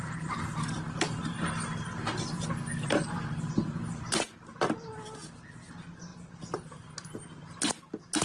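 Brad nailer firing into a pine frame: about four sharp shots, two near the middle and two close together near the end, with a few lighter clicks. A low steady hum cuts off about halfway through.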